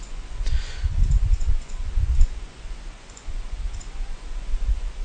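A few scattered computer mouse clicks, over a low rumble.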